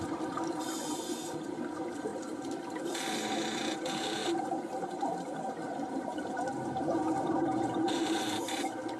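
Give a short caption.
Underwater ambience.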